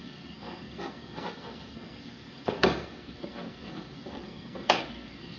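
Tuna patties sizzling steadily in oil in a frying pan, with light rubbing and tapping on a cutting board and two sharper knocks, about three and five seconds in.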